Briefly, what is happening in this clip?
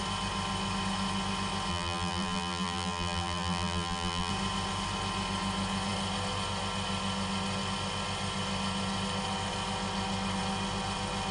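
Small wood lathe running steadily at speed, a steady motor hum with a strong low tone, as a wax finish is buffed onto a spinning wooden pen blank.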